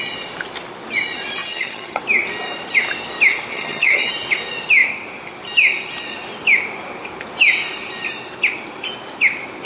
osprey chirps squawks cries
Osprey in the city, chirps, squawks cries. Crickets and city BG with airplane and traffic in far distance.